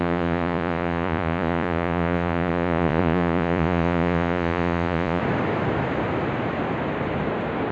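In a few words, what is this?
surf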